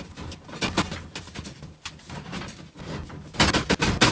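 Metal flue pipe of a Kimberly wood stove being worked into place by hand: scattered scrapes and clicks of sheet metal, with a quick run of louder knocks and scraping near the end.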